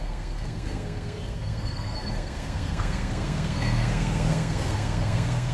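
Low engine rumble of a motor vehicle, growing steadily louder.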